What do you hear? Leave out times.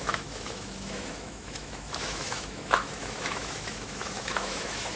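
Hands crumbling and sifting chunks of green-dyed gym chalk in a bowl: a continuous gritty rustle of powder and small pieces falling through the fingers.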